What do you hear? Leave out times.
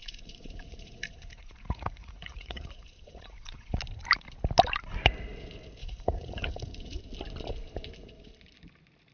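Muffled underwater sound through a camera housing.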